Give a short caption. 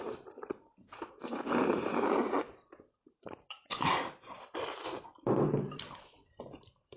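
A person slurping soup from a spoon in several noisy sips, with chewing between them.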